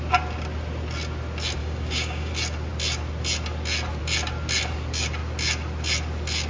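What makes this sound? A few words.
ratchet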